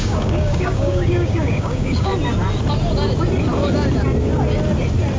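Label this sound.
bus engine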